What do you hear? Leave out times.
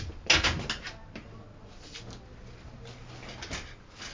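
A bicycle being wheeled over a shop doorway and handled: scattered knocks and rattles of its metal frame.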